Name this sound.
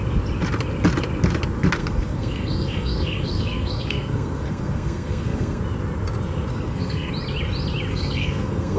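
songbird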